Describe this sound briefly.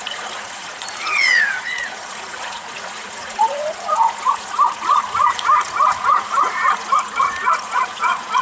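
Wild birds calling and singing.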